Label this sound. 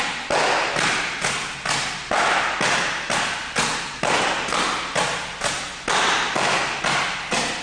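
palm strikes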